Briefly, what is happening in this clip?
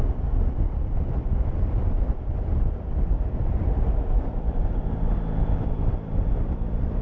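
Wind rushing over a helmet-mounted camera's microphone on a moving motorcycle. The Yamaha Tracer 9 GT's three-cylinder engine hums faintly underneath, fading in and out.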